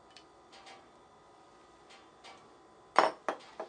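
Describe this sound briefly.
Wooden chopsticks scraping and tapping against a ceramic bowl in light, scattered clicks.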